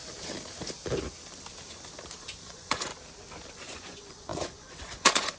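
Handling noises from a fabric insulated bag and the packaged food inside it being rummaged through: a few separate soft knocks and rustles, the loudest near the end.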